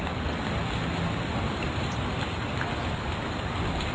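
Steady loud hiss, the background noise of the lecture recording, with no words spoken.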